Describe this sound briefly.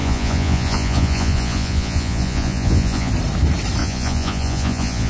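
Kobelco crawler excavator's diesel engine running, with gusting wind buffeting the microphone.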